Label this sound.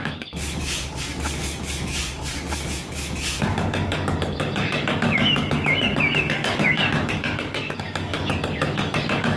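trowel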